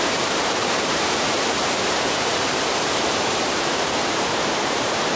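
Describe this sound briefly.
Wind blowing through trees.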